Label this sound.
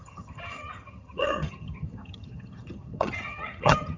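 dog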